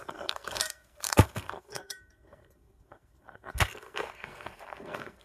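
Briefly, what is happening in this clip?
Handling noise from fishing tackle: plastic-packaged jigs rustling and being moved about, with many small clicks and several sharp knocks.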